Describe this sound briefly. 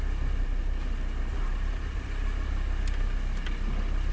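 Car being driven, heard from inside the cabin: a loud, steady low rumble of engine and road noise, with a few light clicks.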